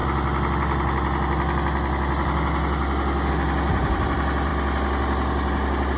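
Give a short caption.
Case 970 tractor's six-cylinder 401 cubic inch diesel engine idling steadily.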